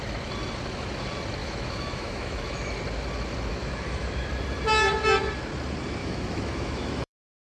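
Mercedes-Benz-chassised coach's diesel engine running steadily as the bus pulls away, with two short horn toots about four and a half seconds in. The sound cuts out briefly near the end.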